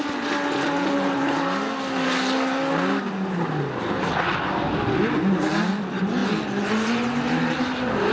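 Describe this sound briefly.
Drift cars sliding through a corner, their engines revving hard and dropping back again and again as the throttle is worked, over tyre screech.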